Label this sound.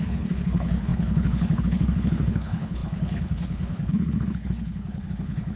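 motorcycle engine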